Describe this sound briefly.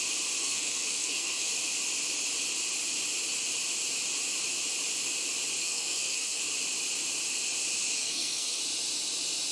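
Steady hiss of hot air from a rework heater blowing up under a circuit board to melt the solder while a replacement power connector is being soldered on.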